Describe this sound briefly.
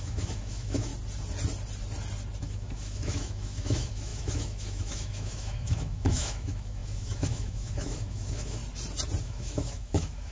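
Semolina bread dough being kneaded by hand on a floured tiled worktop: soft, irregular thuds and rubbing as the dough is pushed, folded and pressed down.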